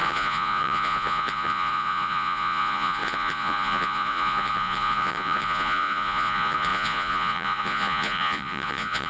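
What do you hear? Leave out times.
Dirt bike engine running at a fairly steady, even speed while riding a dirt trail, heard from on the bike itself so the engine note dominates.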